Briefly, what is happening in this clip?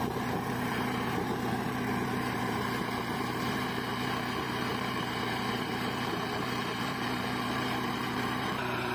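Steady drone of a small engine-driven air compressor running to feed the preheating burner of a rail thermit weld, with a rushing noise over the engine note.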